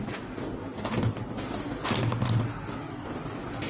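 Crisp fried sweet potato chips tipped from a wire-mesh strainer, clattering onto a plate in several short rustling bursts about a second apart.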